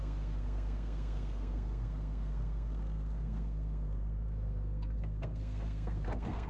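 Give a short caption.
New Holland wheeled excavator's diesel engine running steadily under hydraulic load, heard from inside the cab, over the rush of water pouring through a breached beaver dam.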